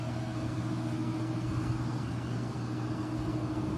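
A steady machine drone with a constant low hum and a higher tone above it, unchanging throughout.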